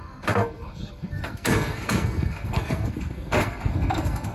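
Four sharp knocks or clacks, irregularly spaced, over a steady low rumble.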